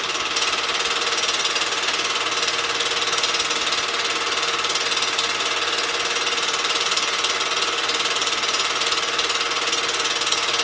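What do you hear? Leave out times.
8mm film projector running: a steady, rapid mechanical clatter from the film-advance mechanism over a steady motor hum.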